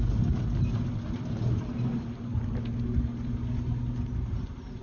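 Maruti Gypsy 4x4 engine running steadily at low revs, a low hum, with a short knock at the start and another about half a second in. It fades a little near the end.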